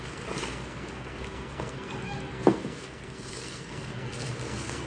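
Cardboard box and its packing rustling as a stainless steel container is unpacked and handled, with one sharp knock about two and a half seconds in.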